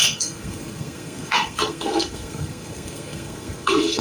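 Steel cookware clinking and knocking at a gas stove: a few separate strikes, the first with a short metallic ring, a couple more about one and a half seconds in, and another near the end.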